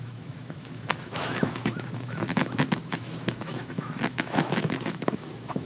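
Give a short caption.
Scratchy rustling and scuffing on a quilted comforter as a young husky puppy shifts about on it.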